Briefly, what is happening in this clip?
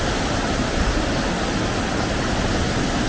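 Steady rushing of a waterfall, an even wash of noise, with low gusts of wind buffeting the microphone.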